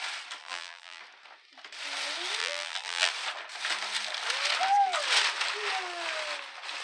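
Tissue paper and a paper gift bag rustling and crinkling as clothes are pulled out of the bag, getting louder about two seconds in. A few drawn-out vocal exclamations rise and fall over it in the second half.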